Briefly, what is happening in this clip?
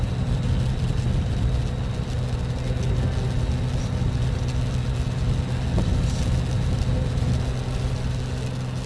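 Motorcycle trike cruising on a highway, heard from the passenger seat.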